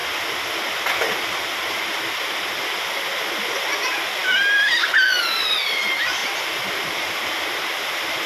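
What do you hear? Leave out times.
Steady rain falling on an open tiled rooftop terrace.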